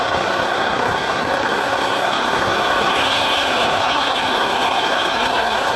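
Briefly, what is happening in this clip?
Rental go-kart's petrol engine heard from the driver's seat, running through a lap, its pitch rising and falling as the kart speeds up and slows.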